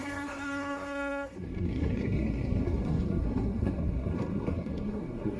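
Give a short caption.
D12E diesel locomotive sounding its horn.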